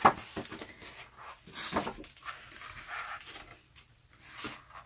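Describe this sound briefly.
Pages of a hardcover book turned and handled by hand: paper rustling with soft flaps and taps.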